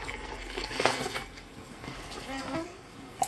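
A child sipping a drink through a straw, with soft liquid slurping and faint murmured voices. A couple of short clicks come near the end.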